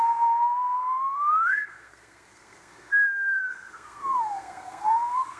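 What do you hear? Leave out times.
A man whistling two long sliding notes in imitation of the wind blowing. The first note climbs steadily. After a short break.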